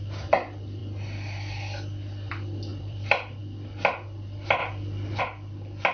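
Chef's knife chopping courgette on a wooden cutting board. One cut about half a second in, then a run of five evenly spaced cuts, about one every two-thirds of a second, over a steady low hum.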